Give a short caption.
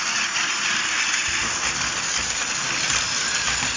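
Plarail E3 series Tsubasa toy shinkansen running on plastic track.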